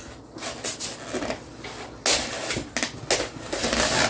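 A blade cutting packing tape along the seams of a styrofoam shipping case: scratchy scraping and squeaking of tape and foam, with one sharp knock about two seconds in followed by denser rasping.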